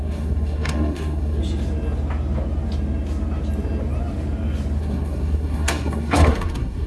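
A door opening, its loudest part a short clatter about two-thirds of the way in, over a steady low drone.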